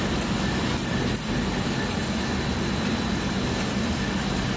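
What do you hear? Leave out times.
CNC double-disc surface grinder running steadily while grinding knife blades: a loud, even machine noise with a steady hum and a few faint clicks.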